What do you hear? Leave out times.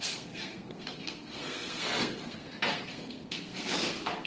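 Plastic wall and ceiling panels being handled and fitted.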